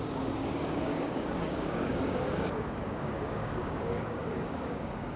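Busy city street ambience: steady road traffic noise, with passers-by talking.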